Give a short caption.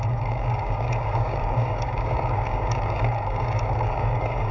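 Steady rumble of wind and road vibration picked up by a handlebar-mounted GoPro Hero 4 on a moving bicycle, with many small clicks and rattles as the mount is shaken by the road surface.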